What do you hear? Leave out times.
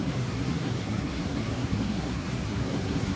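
River water pouring over a weir: a steady, even rush.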